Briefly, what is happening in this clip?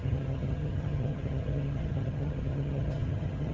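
A steady low mechanical rumble with a faint hum runs throughout.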